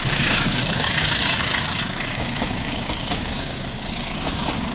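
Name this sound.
diesel train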